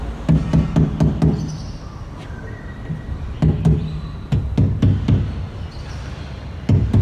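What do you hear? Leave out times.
Rubber mallet tapping a rubber edge-protector strip onto a car door edge.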